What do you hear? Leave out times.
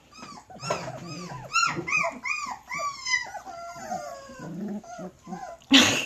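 A litter of very young Collie, Saint Bernard and Great Pyrenees cross puppies whining and yipping, many short high cries overlapping.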